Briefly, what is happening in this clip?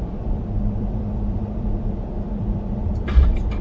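Steady low rumble inside the cab of a moving Toyota Tacoma with its 3.5-litre V6, with short beeps as the radio touchscreen is pressed.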